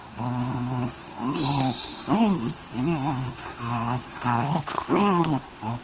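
Dogs growling in play during a tug of war over a rope toy: a run of short growls, about two a second, some rising and falling in pitch. A brief high squeak comes about one and a half seconds in.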